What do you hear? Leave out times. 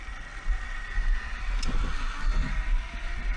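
Zipline trolley pulleys running along a steel cable. A fainter whine early on and a few sharp knocks come first.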